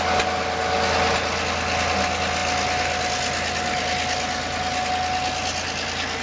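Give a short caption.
Train propelled by a DC-class diesel-electric locomotive pulling away along a platform: the diesel engine runs with a steady high whine over the noise of the moving train, fading gradually as it draws away.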